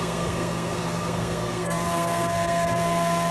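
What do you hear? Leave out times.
Spindle shaper running with a steady hum.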